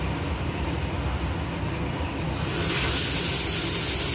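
Steady low kitchen rumble. About two and a half seconds in, a loud spraying hiss starts suddenly and cuts off near the end.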